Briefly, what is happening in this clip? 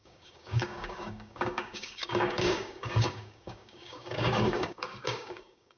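Hands working on an old wooden speaker cabinet: irregular rubbing and scraping of cords against the wood as they are untied and cut away, with a few sharp knocks of the box on the surface.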